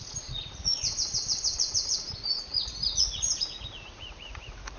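Cetti's warbler singing a burst of high, quickly repeated notes, with a fast run of about eight alike notes in the middle. It ends in a few lower, falling notes that stop about four and a half seconds in. A low rumble of ambient noise runs underneath.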